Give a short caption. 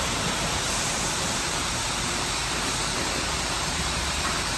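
Belanger SpinLite tunnel car wash running.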